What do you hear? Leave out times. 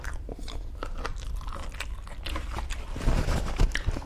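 Close-miked eating: biting and chewing pieces of chicken stir-fried with lemongrass and chili, with crunches and wet mouth clicks.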